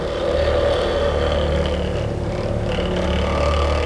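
Benchtop vortex mixer running steadily, starting as it is switched on, with a glass vial of leaf homogenate held on its cup to mix it.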